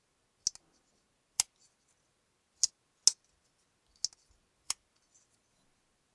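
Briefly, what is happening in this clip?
Jack Wolf Knives Sharpshooter slip joint knife being opened and closed by hand, its backspring snapping the blade into place: about fourteen sharp, separate clicks at uneven spacing, some in quick pairs. This is the knife's walk and talk, the snap that tells the spring's tension and action.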